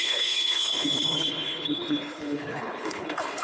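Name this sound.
buzzer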